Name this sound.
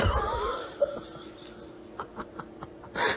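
laughter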